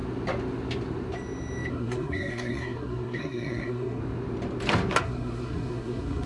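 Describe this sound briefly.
Bagged microwave popcorn popping now and then in a running Contoure convection microwave over a steady hum.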